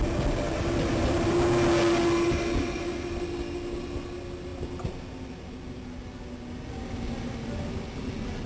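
A Taiwan Railways push-pull Tze-Chiang express (E1000) passes close by, its wheels running over the rails. A steady hum rises as the end power car goes past about two seconds in, then the noise fades as the train pulls away.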